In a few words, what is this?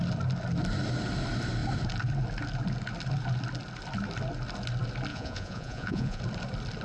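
scuba regulator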